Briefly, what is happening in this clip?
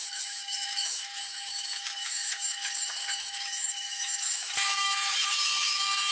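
A bandsaw running and cutting through a wooden block: a steady whine with hiss.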